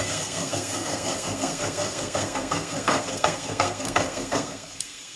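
Prawns sizzling in a frying pan on a gas hob while metal tongs scrape and click against the pan, turning them. The clicks come in a quick run, about three or four a second, in the second half, and the noise drops away about four and a half seconds in.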